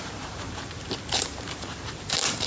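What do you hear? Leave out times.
Rabbit chewing crisp greens: faint, sharp crunching clicks in short, irregular bursts.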